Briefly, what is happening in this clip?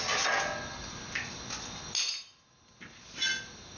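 Metal clamps being loosened and taken off a homemade angle-iron sheet metal brake.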